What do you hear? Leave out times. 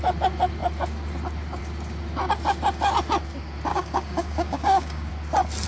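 White meat chickens clucking in a wire crate.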